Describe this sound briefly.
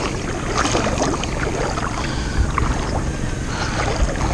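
Water lapping and sloshing at the shore.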